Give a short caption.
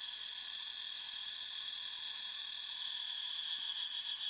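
Cicadas calling in a steady, high-pitched chorus.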